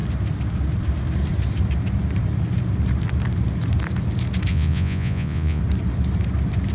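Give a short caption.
Pet rat chewing a lettuce leaf: many small, quick crunching clicks over a steady low hum.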